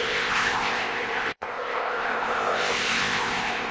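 Ferrari Challenge race car's V8 engine at high revs sweeping past at speed, its pitch sagging slightly as it goes by. The sound drops out for an instant about one and a half seconds in, then a car is heard running loud again.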